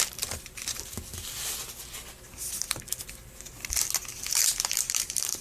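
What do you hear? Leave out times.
Foil trading-card pack wrappers being torn open and crinkled by hand, in several bouts of crackling with scattered sharp clicks between them.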